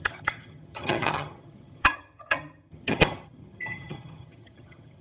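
Plastic bag rustling and a few sharp clunks and knocks as food goes into a microwave oven, then a single keypad beep as the Express Cook button is pressed. The microwave then starts its steady low hum.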